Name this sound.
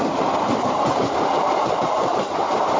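train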